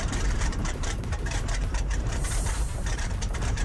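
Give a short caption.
The Pratt & Whitney R-985 nine-cylinder radial engine of a de Havilland DHC-2 Beaver floatplane runs loudly as the plane taxis and begins its takeoff run on the water.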